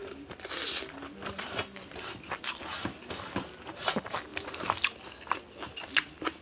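Close-miked chewing of a mouthful of rice, with a string of small wet clicks and crunches. Fingers mix and scrape rice across a metal plate.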